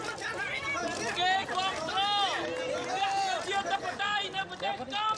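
Speech only: a man talking loudly among a crowd of many overlapping, chattering voices.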